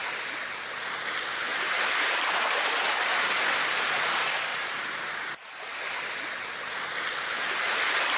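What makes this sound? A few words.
water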